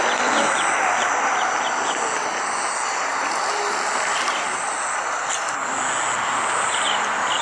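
Insects trilling in high-pitched stretches that come and go over a soft steady hiss, with a few short chirps near the end and a single sharp click about five and a half seconds in.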